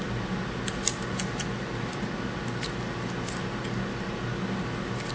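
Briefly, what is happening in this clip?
Light metallic clicks of a hex key seating in and turning the Allen head screws on a pump's plate, scattered and irregular, over a steady low hum.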